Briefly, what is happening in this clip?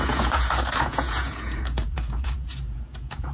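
Paper sticker sheets being handled.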